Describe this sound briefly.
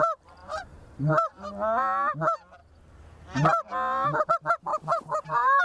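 Goose honking and clucking.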